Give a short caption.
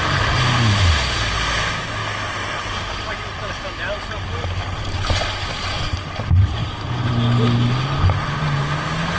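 Jet ski engine running, its pitch rising and falling as the throttle is opened and eased through turns, with water spray and wind rushing over the microphone.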